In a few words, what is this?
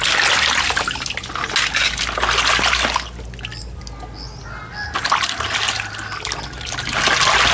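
water splashing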